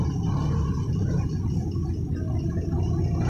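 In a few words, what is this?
forklift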